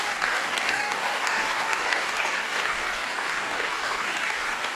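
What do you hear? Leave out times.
Large audience applauding steadily.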